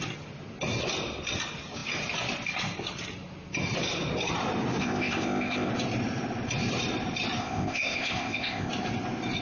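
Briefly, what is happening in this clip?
Automatic coffee-capsule filling and sealing machine running.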